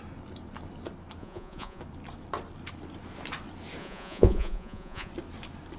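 Close-miked chewing of a mouthful of food, with small wet mouth clicks scattered throughout. A single dull thump about four and a half seconds in.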